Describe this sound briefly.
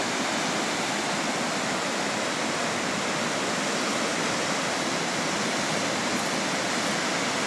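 Ayutsubo Falls, several streams of water pouring over a rock ledge into the river, giving a steady, even hiss of falling water.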